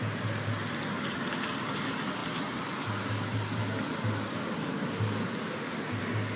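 Steady outdoor background hiss with a low rumble that comes and goes every second or so; no clear animal calls.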